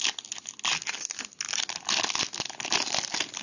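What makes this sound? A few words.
card pack wrapper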